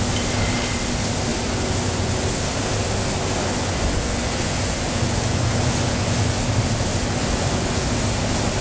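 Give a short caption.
Automatic tunnel car wash at work on a van: a steady hiss of water spray and spinning brushes, with a faint machine hum underneath.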